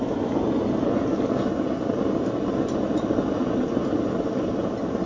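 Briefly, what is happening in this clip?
Steady low rumbling background noise with a few faint clicks.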